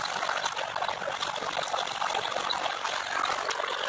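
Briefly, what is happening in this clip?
Water running and trickling steadily, like a small stream.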